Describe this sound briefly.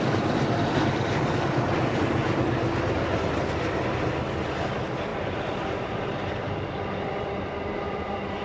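Several diesel locomotives hauling a heavy container freight train up a grade, engines working hard.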